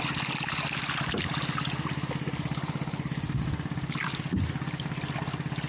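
Small outrigger pump boat's engine running steadily, with water trickling around the hull and a couple of sharp knocks about four and a half seconds in.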